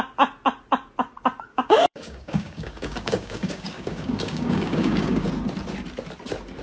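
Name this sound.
cat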